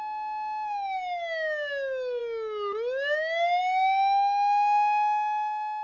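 Police car siren wailing: a held high note that slides down for about two seconds, swoops back up and holds again, growing louder, then fades out near the end.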